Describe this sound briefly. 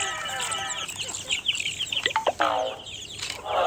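Chicks peeping in many quick, high chirps.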